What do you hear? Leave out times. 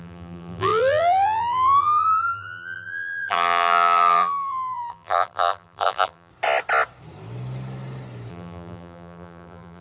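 Fire truck sounding its horns and siren: a long horn blast.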